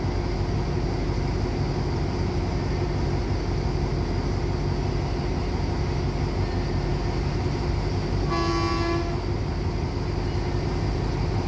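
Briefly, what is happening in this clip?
Two Alsthom diesel-electric locomotives running at the head of a passenger train.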